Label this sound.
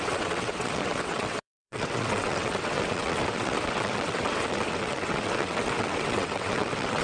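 rain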